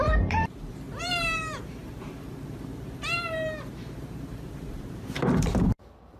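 A domestic cat meows twice, about two seconds apart, each a long call that drops in pitch at its end. Near the end comes a short loud thump as the cat leaps down from a carpeted cat tree.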